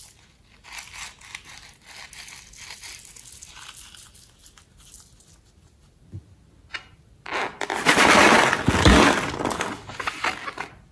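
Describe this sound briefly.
Hands cutting and squeezing slime-filled rubber balloons over a glass bowl: a few bursts of rubbing and handling noise, the two loudest each ending with a sharp click. Between them, fainter soft sounds as the contents are squeezed out into the bowl.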